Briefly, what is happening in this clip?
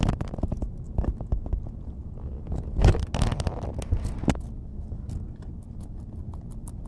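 Guinea pigs munching chopped vegetables, with many small crunching clicks.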